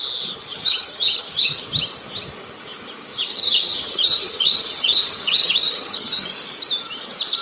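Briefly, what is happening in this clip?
Songbirds singing.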